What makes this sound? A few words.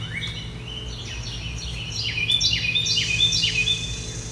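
birds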